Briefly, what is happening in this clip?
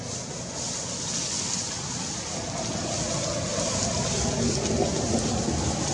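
Wind buffeting the microphone.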